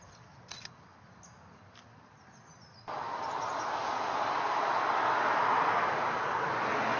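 Small birds chirping, with two quick sharp clicks of a camera shutter about half a second in. Partway through, a loud steady rushing noise cuts in suddenly and stays, with the bird calls still above it.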